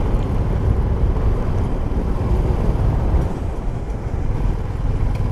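Riding noise of a motorcycle on the road: steady wind rush and low rumble on the rider's microphone, with the bike's running sound underneath.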